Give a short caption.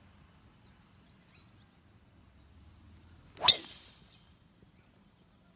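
A golf driver striking a teed ball.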